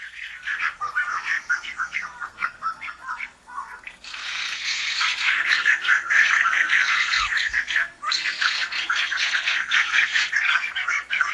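Several birds calling at once in a dense, rapid chatter of squawks and chirps. It grows louder about a third of the way in and eases off near the end.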